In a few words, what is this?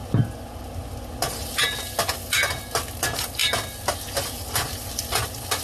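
stirring pot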